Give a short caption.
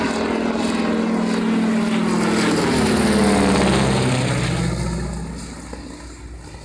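Single-engine crop-dusting airplane flying low directly overhead.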